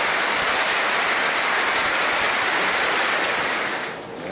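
Crowd in the stands applauding a finished tennis point, a dense steady clapping that dies away near the end.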